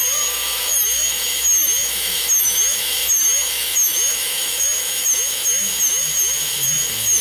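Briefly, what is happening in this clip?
High-speed dental handpiece running with a steady high-pitched whine while cutting a tooth for a class 4 restoration.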